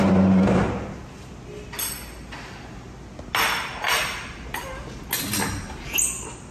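A wooden chair scraped across the floor for about a second, then a run of sharp knocks and clinks as a ceramic plate and a knife are set down on a glass tabletop.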